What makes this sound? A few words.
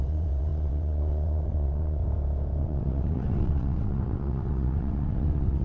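motorcycle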